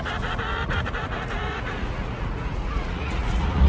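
Emperor penguins calling: a few pulsed, honking calls during the first two seconds, then fainter background sound with a low rumble building near the end.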